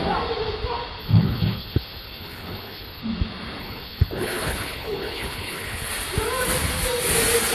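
Young children's voices, faint calls and babble, while they play outdoors, with a few short knocks in the middle.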